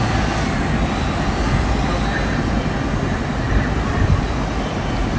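Steady low rumble of distant vehicles and engines, with no single event standing out.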